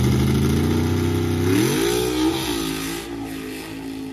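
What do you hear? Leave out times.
Mud-racing trucks' engines revving hard down the mud track, the pitch climbing and falling back as each truck pulls through. It comes as several short runs, one after another, with abrupt cuts between them.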